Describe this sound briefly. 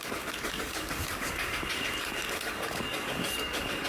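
Two-foot gauge steam locomotive working a passenger train, its exhaust beating in a steady rhythm.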